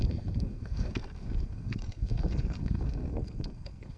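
Wind buffeting the microphone on a fishing kayak, with water lapping and small clicks and knocks against the hull; it eases a little near the end.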